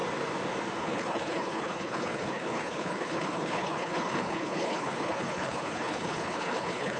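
Leblond 3220 heavy-duty engine lathe running under power: a steady mechanical running noise with faint steady whine tones, unchanging in level.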